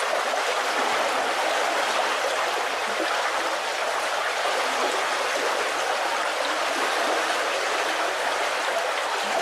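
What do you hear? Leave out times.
A shallow river running over a shingle bed, with a steady, continuous rush of flowing water.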